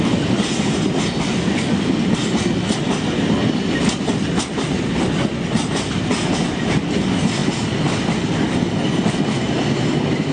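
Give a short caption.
A long rake of JNA open box freight wagons rolls past at speed, with a steady rumble and a quick, continuous clickety-clack of the wheels over the rail joints.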